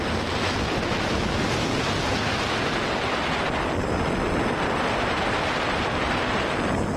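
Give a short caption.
FPV quadcopter's brushless motors and propellers in fast flight, heard from the onboard camera: a steady rush of wind and prop wash over a motor whine that rises and falls in pitch with the throttle.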